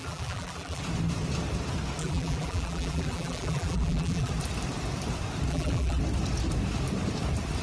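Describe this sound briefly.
Rain falling steadily in a thunderstorm, with long low rolls of thunder rumbling in and out.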